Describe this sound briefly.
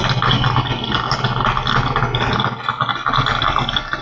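Coffee trickling and dripping from a Pamapic portable electric K-cup brewer into a cup, an irregular run of small wet ticks over the brewer's faint steady pump hum.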